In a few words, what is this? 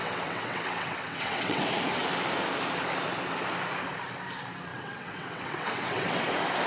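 waves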